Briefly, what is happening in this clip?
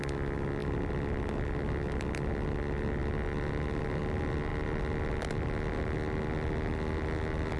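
Yamaha MT-15's single-cylinder engine through an Akrapovic full-system exhaust with the dB killer removed, running at a steady cruising speed with a loud, even exhaust note. A few brief sharp clicks sound over it.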